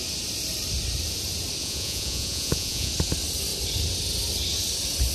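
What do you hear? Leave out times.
Insects chirring in a steady high-pitched outdoor chorus, with a low rumble beneath.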